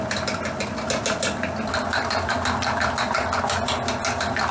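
Wooden chopsticks beating raw eggs in a stainless steel bowl: rapid, even clicking of the chopsticks against the metal, several strokes a second, starting shortly after the beginning.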